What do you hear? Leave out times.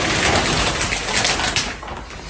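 Shower curtain being pushed aside and handled.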